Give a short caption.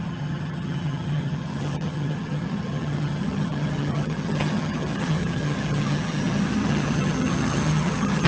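CrossCountry Voyager diesel multiple unit pulling away.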